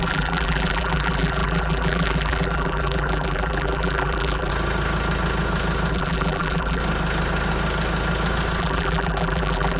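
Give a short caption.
The 2004 Vauxhall Vivaro's 1.9-litre diesel engine running steadily at idle.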